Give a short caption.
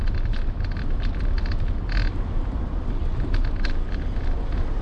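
Street sound while riding a bicycle.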